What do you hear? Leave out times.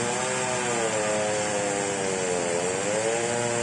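Chainsaw running at full throttle under load, cutting lengthwise into a very large merbau log.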